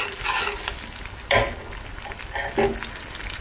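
Butter sizzling as it melts and foams in a stainless steel pot, stirred with a metal spoon. A sharp metallic clink about a second in, and a softer knock near the end.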